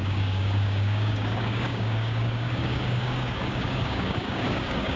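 A vehicle's engine and road noise heard from inside the cabin while driving. The low engine drone rises slightly in pitch over the first three seconds or so, then sinks back into the steady road noise.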